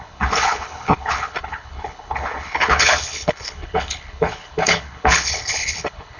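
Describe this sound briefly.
Cardboard tablet boxes and foil blister strips being handled on a tabletop: an irregular run of sharp clicks and taps as boxes and strips are picked up and set down, with short rustles of cardboard flaps and crinkling foil.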